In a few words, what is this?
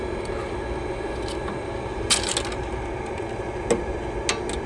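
pliers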